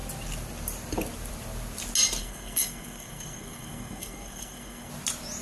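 Fingers pressing rice against a ceramic plate, nails and fingertips clicking and scraping on the plate now and then; a few short, sharp clicks, the loudest about two seconds in.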